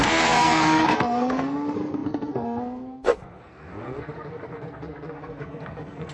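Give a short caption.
Twin-engine VW Lupo accelerating hard, its engine pitch climbing and stepping through gear changes. After a sharp click, a drag-race car accelerates down the strip, its pitch rising in several sweeps with a drop at each shift.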